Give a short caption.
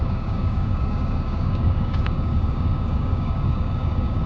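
Steady low rumble of a moving vehicle's engine and motion.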